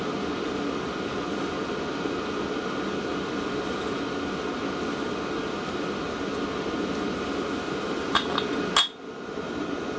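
Steady drone of a diesel-fired warm air heater running, with a steady high tone in it. About eight seconds in, two or three sharp metallic clinks as the parts of a tractor diesel injector pump are handled and taken apart. Just after the clinks, the drone briefly drops away.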